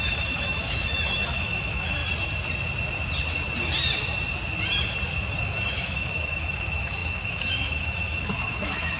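Steady high-pitched insect drone holding two even tones throughout, with a low rumble underneath and a few faint short chirps around the middle.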